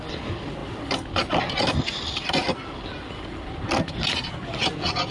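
Metal wire tool clicking and scraping against the car's interior door trim and lock as it is worked in through the door gap to open the locked door. The clicks are short and irregular, with the loudest pair about three and a half seconds in.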